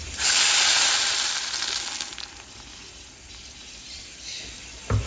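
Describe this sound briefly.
Blended tomato salsa poured into hot oil in a clay cazuela.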